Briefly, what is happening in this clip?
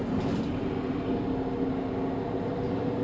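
Mercedes-Benz Citaro G C2 articulated city bus idling at a stop, a steady engine hum with a few short clicks and knocks.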